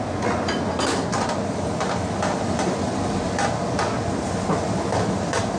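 Meat sizzling on a hot electric grill plate while metal tongs turn it over, tapping and scraping against the plate in about a dozen sharp, irregular clicks.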